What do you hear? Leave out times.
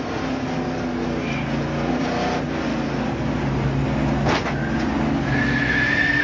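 In-car sound of a NASCAR stock car's V8 engine running at speed.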